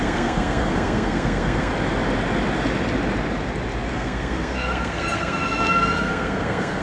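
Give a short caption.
City street traffic.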